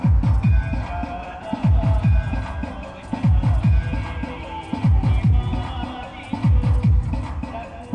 Orachha, Madhya Pradesh, Inde - Durga party with DJ Firo
An amazing mobile soundsystem circulates on the village's main road to celebrate Durga. It is followed by young men and ... horses dancing.
Uttar Pradesh, India, 22 October 2015